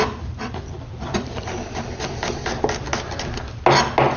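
Chef's knife slicing garlic cloves on a plastic cutting board: a run of light, quick knife strokes tapping through onto the board, with a sharper knock at the start and two louder ones near the end.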